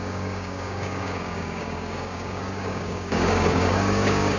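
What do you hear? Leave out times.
A Honda GX35 four-stroke brush cutter running steadily at working speed while cutting grass along a path edge.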